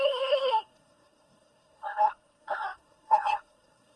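A person imitating an animal's calls by voice: one long wavering call, then after a pause three short two-note calls in quick succession.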